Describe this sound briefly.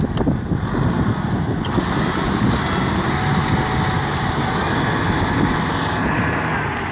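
Kubota M6040 tractor's diesel engine running steadily under load as the tractor works through paddy mud.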